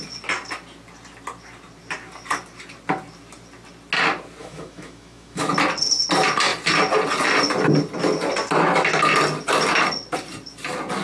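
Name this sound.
cat paws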